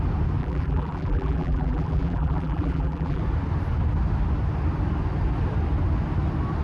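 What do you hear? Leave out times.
Steady low rumble of road traffic.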